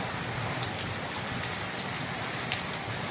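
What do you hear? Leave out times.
Heavy rain falling steadily on paving and foliage, an even hiss with scattered sharp drops striking close by.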